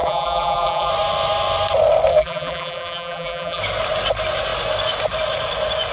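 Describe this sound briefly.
Electric drive motors of a toy-scale RC tracked bulldozer whining as it drives and turns on gravel, the whine swelling and easing several times as the tracks start and stop.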